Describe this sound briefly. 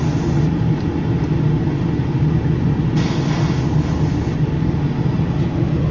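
Spray booth fan running with a steady drone.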